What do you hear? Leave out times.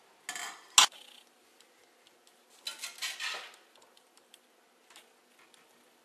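Utensils working cookware.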